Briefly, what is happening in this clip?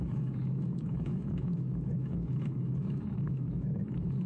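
Steady low rumble of riding a bicycle along a cracked asphalt lane: tyre noise and wind on the camera's microphone, constant throughout.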